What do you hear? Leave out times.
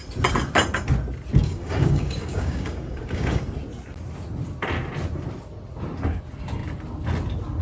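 Irregular knocks and metallic clinks of bent copper pipe pieces being picked up and set down on a board.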